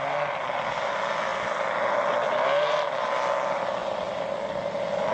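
The four engines of a giant radio-controlled B-29 model bomber droning steadily in flight, with a slight wavering in pitch.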